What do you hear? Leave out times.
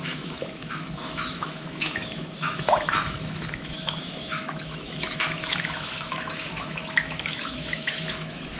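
Broth sloshing and dripping in a large metal cooking pot as pieces of meat are lifted out with a steel ladle, with scattered light clinks of utensils on metal.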